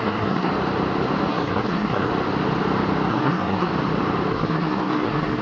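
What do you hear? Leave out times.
An engine running steadily at constant speed, a continuous drone with a fixed low hum and no change in pitch, at a concrete pour.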